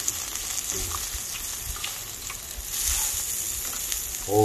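Scallops, shellfish and meat sizzling steadily on a hot stone grilling slab, with a few light clicks as tongs turn the food.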